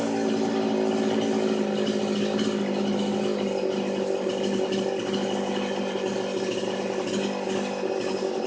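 Chinese petrol chainsaw's two-stroke engine running warm at a fast idle, an even, steady note; the idle speed is set a little high.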